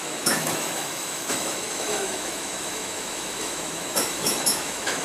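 A Magic bottle shrink-wrapping machine running: a steady mechanical whir with a high, even whine. It is broken by sharp clacks, one about half a second in, another a second later, and three in quick succession near the end.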